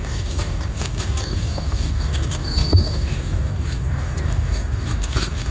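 Sheep grazing, with faint crisp ticks of grass being torn and chewed over a steady low rumble. One short, louder thump comes a little past halfway.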